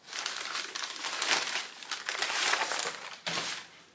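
White packing paper crinkling and rustling as it is pulled off and crumpled away from a heavy ceramic utensil crock. The crackling is a steady stream with a short break just before the end.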